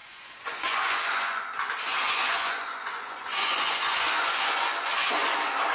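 A camel at a tub of spiny prickly pear cactus pads, its mouth close to the microphone: a run of loud, rough scraping and crunching bursts, roughly one a second, starting about half a second in.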